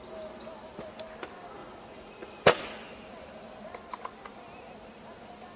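A single sharp shot from a 6mm Dressler Flobert pistol about two and a half seconds in, with a short echo after it, and a few faint clicks before and after.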